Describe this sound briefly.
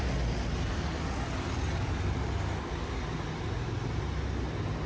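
Steady street traffic: car engines running close by in a narrow street, with a low rumble.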